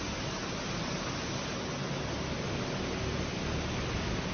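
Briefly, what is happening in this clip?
Heavy thunderstorm downpour: a steady rush of pouring rain and wind.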